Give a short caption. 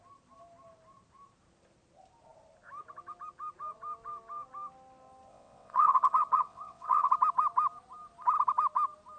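Zebra dove (perkutut) singing: repeated phrases of rapid, staccato cooing notes, some loud and some softer, with fainter lower-pitched calls behind.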